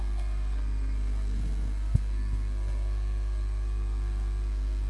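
Steady electrical mains hum on the audio line, with one sharp click about two seconds in and a fainter click shortly after.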